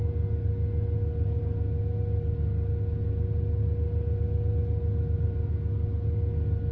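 350 hp OXBO 8430 sweet corn harvester running steadily under load, heard from inside its cab. Its engine and harvesting machinery make a loud, even drone with a steady whine above it.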